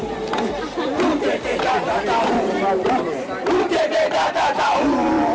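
A group of men shouting a haka chant together, loud and continuous.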